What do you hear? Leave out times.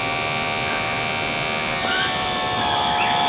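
Hydraulic pump of a radio-controlled model hydraulic excavator running with a steady whine made of several tones. The pitch and mix of the whine shift a few times as the valves work the boom and bucket while it digs and lifts.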